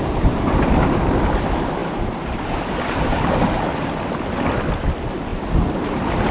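Wind buffeting the microphone, with the wash of sea waves beneath it.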